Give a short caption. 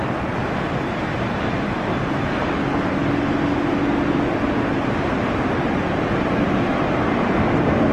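Airplane engine noise at an airport: a steady rush that slowly grows louder.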